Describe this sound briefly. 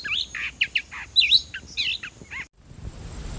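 A dense chorus of small songbirds chirping and twittering, many calls overlapping.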